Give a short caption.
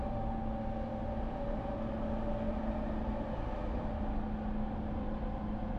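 JR East E231 series 800-subseries motor car with its unrenewed Mitsubishi IGBT inverter, running at speed, heard from inside the car: steady motor and inverter tones held at nearly constant pitch over the low rumble of wheels on rail.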